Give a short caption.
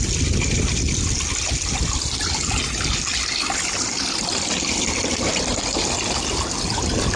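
A thin trickle of water running over rocks between shallow pools in a river shrunk by drought. Low buffeting of wind on the microphone comes and goes.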